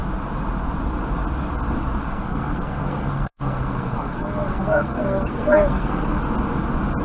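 Steady low hum and rumble of a stopped car's cabin with the engine idling, picked up by a dashcam. The sound cuts out completely for a split second just before the middle.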